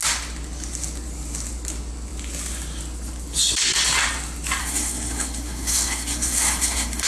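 Handling noise from packaging being worked by hand: three short bouts of rustling and rubbing, one just after the start, one around the middle and the loudest near the end, over a low steady hum.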